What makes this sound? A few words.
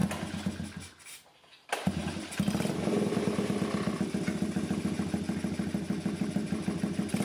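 motorcycle engine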